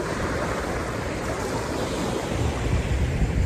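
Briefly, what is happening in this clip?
Small surf waves washing up a sandy beach.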